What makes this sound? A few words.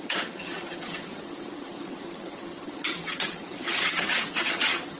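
metal parts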